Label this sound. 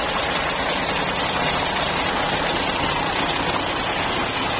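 traffic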